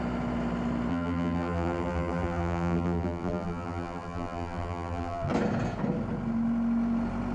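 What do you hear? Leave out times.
Case 4T390 four-cylinder diesel engine of a Case 580 Super L backhoe running under load as the loader is worked, its note shifting up and down.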